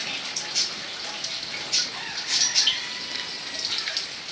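Light rain falling, with steady hiss and scattered drops pattering and dripping.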